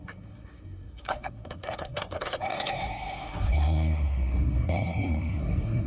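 Keys jangling and clicking in the ignition, then a dashboard warning chime sounding in long repeated tones. Then the van's 6.0 L V8 starts and settles into a steady idle under the chime.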